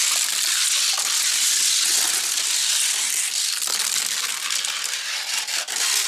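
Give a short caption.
Two Hot Wheels 1:64 die-cast cars, a Bone Shaker and a T-Bird Stocker, rolling fast down a gravity race track: a steady rolling rattle of small plastic wheels on the track with scattered clicks.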